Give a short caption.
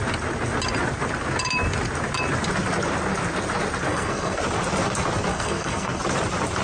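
Steady rain falling on hard paved ground.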